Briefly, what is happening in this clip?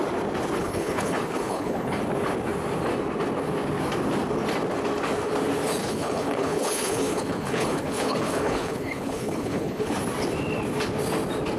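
Passenger train running, heard from an open carriage door: a steady rumble with quick clicks of the wheels over the rail joints and a constant squealing tone.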